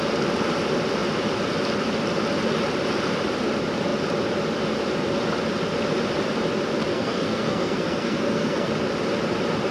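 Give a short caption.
Fast, turbulent river water rushing steadily over rocks and rapids.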